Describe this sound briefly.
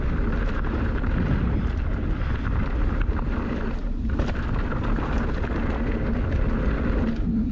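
Wind rushing over the microphone of a bike-mounted or helmet camera on a fast mountain-bike descent, mixed with tyres rolling over a dirt trail; a steady rumble with a few brief lulls.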